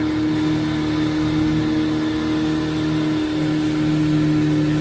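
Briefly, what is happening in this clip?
Boat engine running steadily at an even pitch.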